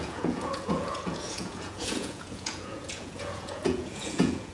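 Eating sounds of a meal of rice and dal: irregular small clicks and taps of food and dishes on plates.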